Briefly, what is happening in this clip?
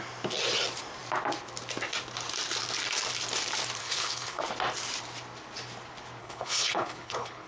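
A sealed 2008 Upper Deck Premier Baseball cardboard box being opened and handled on a desk: irregular taps and knocks of cardboard on the tabletop, with a few short stretches of scraping and rustling as the box is worked open and the wrapped pack is taken out.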